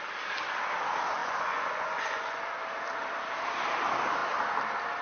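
Wind and tyre noise from riding an electric bike along a road, a steady rushing hiss. About one and a half seconds in, a thin steady whine comes in and rises slightly in pitch.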